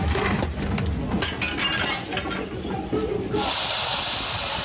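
Street-clash noise: a quick run of sharp clinks and knocks, like hard objects hitting and breaking, with voices among them. About three and a half seconds in, it cuts to a steadier, hissy street noise.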